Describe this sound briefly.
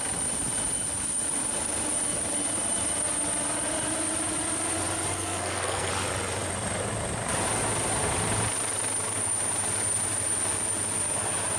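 AgustaWestland AW139 twin-turboshaft helicopter hovering low overhead: steady, loud rotor and engine noise with a high whine.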